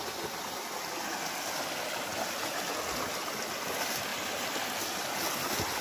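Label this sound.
stream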